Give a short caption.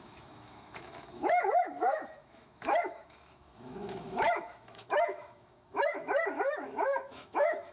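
Dog barking over and over, some barks coming in quick runs, agitated by a raccoon it has found.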